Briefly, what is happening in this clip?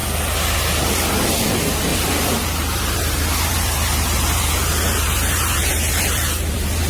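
500-bar high-pressure washer running: a steady low hum under the loud, even hiss of its water jet blasting a car's bodywork.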